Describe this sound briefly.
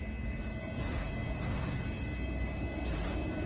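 Freight train of autorack cars rolling past at a grade crossing: a steady loud rumble and rattle of wheels on rail. Two steady high ringing tones run through it throughout, fitting the crossing signal's bell.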